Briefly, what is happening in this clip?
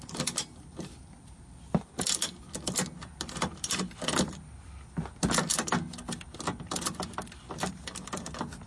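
Kobalt ratcheting crescent wrench being worked on a rusted suspension nut, giving irregular sharp metal clicks and clinks, some in quick clusters.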